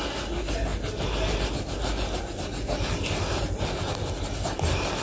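Microfiber towel rubbed back and forth over carpet pile by hand, a steady scrubbing rub, over a low steady rumble.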